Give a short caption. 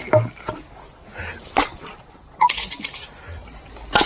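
Dry driftwood sticks being gathered: a series of sharp wooden cracks and knocks at irregular intervals, between crunching steps on coral and shell gravel.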